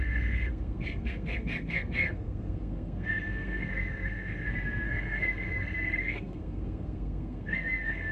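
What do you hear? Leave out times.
A man whistling high through pursed lips in two pitches at once. First come quick runs of short chirps.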